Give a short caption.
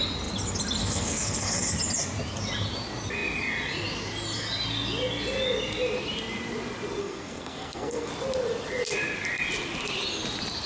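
Several songbirds singing and chirping in woodland.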